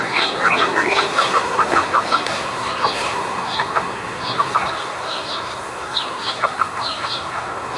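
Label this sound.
chicken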